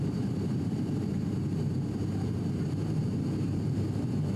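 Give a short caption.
Steady drone of an ATR 42-600's twin turboprop engines and propellers heard from inside the passenger cabin: a deep, even hum with a faint steady high whine over it.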